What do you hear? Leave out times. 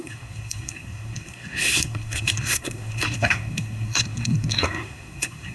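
A person eating cooked blood cockles: wet chewing and sucking, with irregular sharp mouth clicks and smacks.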